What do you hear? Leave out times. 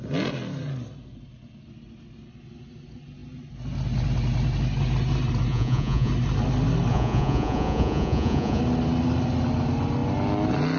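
Buick Gran Sport drag car's V8 running loud and revving, with rising and falling sweeps of engine speed.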